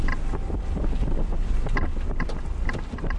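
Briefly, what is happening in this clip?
Strong wind buffeting the microphone with a steady deep rumble, and irregular sharp ticks scattered through it.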